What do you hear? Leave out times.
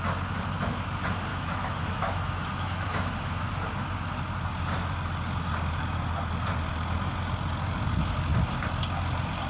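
Farm machinery engine running steadily in the distance.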